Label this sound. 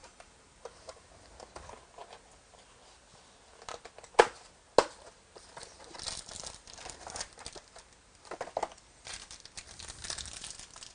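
foil wrapper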